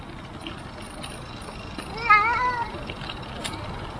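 A single short, high-pitched wavering cry lasting about half a second, just past the middle, over a steady low rumble of bicycle tyres rolling on paving stones.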